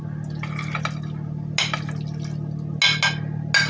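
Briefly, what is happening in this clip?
A metal spoon scraping and clinking against a ceramic plate while chopped salmon-and-onion filling is scooped into a pie pan.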